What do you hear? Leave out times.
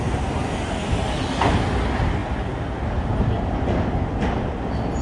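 Train running over a steel truss railway bridge, heard from on board.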